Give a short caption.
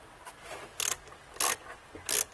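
Small hand ratchet clicking as it tightens the hose clamp on a cold air intake's rubber coupler.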